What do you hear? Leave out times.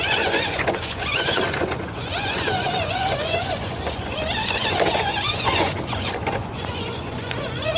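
Redcat Everest-10 RC rock crawler's electric motor and gears whining, the pitch rising and falling as the throttle is worked, with short knocks and scrabbling as the tyres climb over rocks and mulch.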